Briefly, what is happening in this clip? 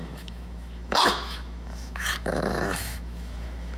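English bulldog puppy growling in a string of short grumbles.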